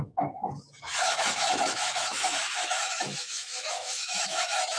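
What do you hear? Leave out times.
A few handling knocks.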